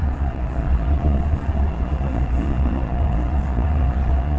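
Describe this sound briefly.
JR West 221 series electric train running at speed, heard from inside the driver's cab: a steady, even rumble of wheels on rail.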